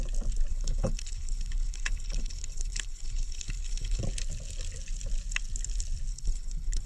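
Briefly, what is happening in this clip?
Water around an underwater camera: a steady sloshing wash with scattered fine clicks and a few louder low thumps.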